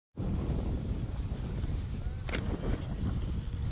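Wind buffeting the microphone of a camera carried by a skier going downhill, a loud steady rushing that starts abruptly after a moment of silence.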